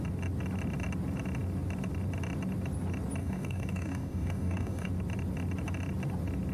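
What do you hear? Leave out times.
Motorboat engine running steadily at cruising speed, a constant low drone, with the hull rushing through the water.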